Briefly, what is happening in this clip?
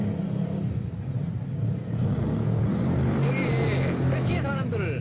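Motorcycle engine noise rising from the street to a middle floor of a high-rise apartment block, a steady, loud drone that cuts in suddenly and echoes off the tall buildings. It is a noise the machine does not make when new.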